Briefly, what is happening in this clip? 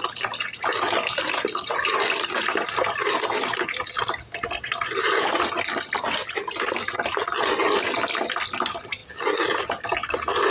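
Liquid pouring through a mesh sieve and splashing into a plastic basin as a fermented poultry-manure soak is ladled through it with a plastic dipper and strained.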